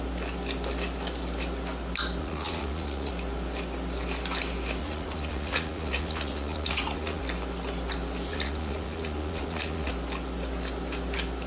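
A person chewing food, with scattered small mouth clicks and a sharper click about one and a half seconds in, over a steady low hum.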